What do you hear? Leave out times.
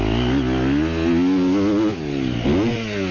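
Motocross bike engine revving up and dropping off again and again as it is ridden hard around a dirt track, throttle opening and closing many times, heard from on board the bike.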